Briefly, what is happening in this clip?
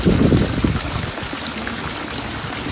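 Small spout of water pouring steadily over a stone ledge and splashing into a shallow stream.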